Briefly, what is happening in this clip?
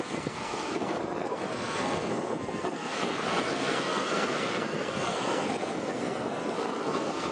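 Sea surf breaking and washing up a sandy beach, a continuous rush that swells and eases with each wave.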